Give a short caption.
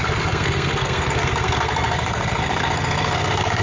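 ZS195 single-cylinder, hand-start diesel engine running steadily with an even firing beat.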